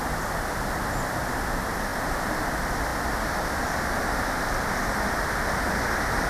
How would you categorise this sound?
Soundscapes > Nature